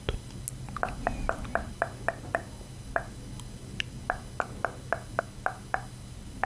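Close-miked wet mouth clicks and lip pops, quick and uneven, about three a second with a short pause midway.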